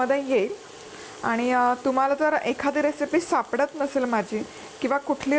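Chopped onions frying in hot oil in a pan, sizzling steadily as they are stirred with a spatula, under a woman talking almost without pause; the sizzle is heard alone in a short lull about half a second in.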